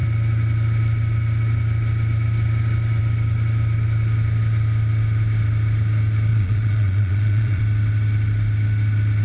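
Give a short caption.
A vehicle's engine heard from a camera mounted on the vehicle, running at steady, nearly constant revs. Its drone shifts only slowly and slightly in pitch, with no gear changes.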